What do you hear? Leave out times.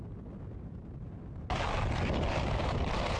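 Wind buffeting the microphone.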